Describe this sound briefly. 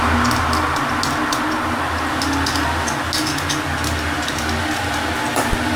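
Homemade CNC pen plotter built from old printer parts, running.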